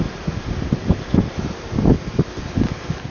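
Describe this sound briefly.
Wind buffeting the camera microphone in irregular gusts, a low rumble that swells and drops.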